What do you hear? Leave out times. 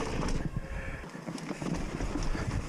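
Commencal Meta chromoly hardtail mountain bike descending a dirt trail at speed: tyres rolling and crunching over dirt and roots, and the bike rattling and clattering over the bumps.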